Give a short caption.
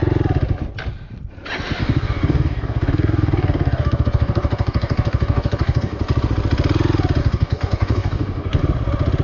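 Hero Xpulse 200's single-cylinder four-stroke engine running as the bike is ridden off-road, its revs rising and falling with the throttle.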